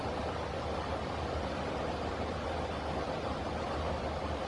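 Steady airliner cabin noise: an even hiss over a low hum that does not change.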